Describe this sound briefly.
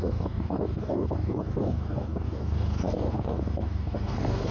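Motorcycle riding along a road, its engine running under the steady buffeting of wind on the microphone.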